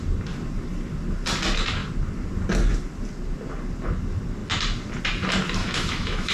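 Hands working a plastic drone and its camera plug: scattered light clicks, knocks and rustles, the loudest a knock about two and a half seconds in.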